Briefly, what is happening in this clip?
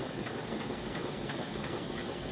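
Steam launch's coal-fired boiler and steam engine running.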